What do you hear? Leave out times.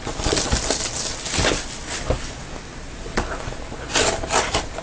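Hands tearing open a cardboard trading-card hobby box: cardboard tearing and scraping, with the packaging crinkling and a few sharper clicks.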